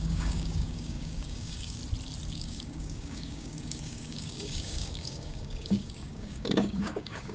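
Water pouring and trickling onto freshly mulched soil in a garden pot, watering the mulch in.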